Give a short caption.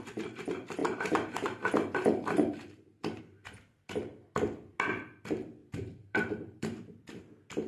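A long wooden pestle pounds a coarse, wet peanut chutney paste in a heavy stone mortar.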